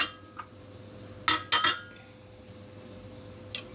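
Cooking utensils clinking against a wok as the tofu is stirred: a few short clinks with brief ringing, two near the start and a quick run of three about one and a half to two seconds in, over a faint steady hum.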